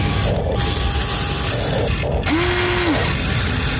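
Huina 1593 RC excavator's electric gear motors whirring as the boom and bucket move, with one short motor whine that rises, holds and falls about two and a half seconds in.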